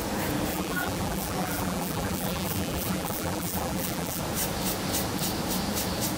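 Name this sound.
paintbrush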